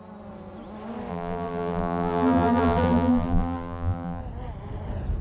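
Quadcopter drone flying fast over the microphone: a buzzing propeller hum that grows louder, peaks about halfway through, then falls away.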